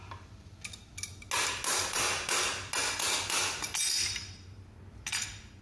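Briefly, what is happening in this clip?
Metal clicking and clinking of a socket wrench on a scooter's front axle nut as the nut is tightened to refit the front wheel.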